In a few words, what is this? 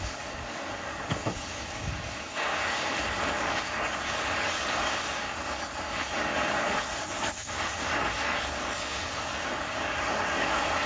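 brazing torch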